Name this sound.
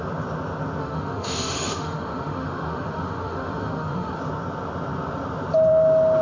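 subway train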